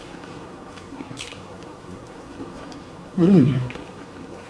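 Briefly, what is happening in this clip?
Close-up eating sounds: chewing and biting of deep-fried, battered lobster tail, with faint scattered crunchy clicks from the crisp batter.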